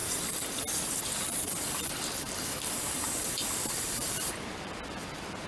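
Tap water running from a washbasin faucet and splashing over plastic vacuum-cleaner dust-case parts being rinsed, with one sharp click about three seconds in. The water stops about four seconds in.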